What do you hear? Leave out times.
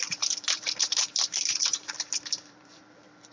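Hockey card pack wrapper crinkling and rustling as it is opened by hand.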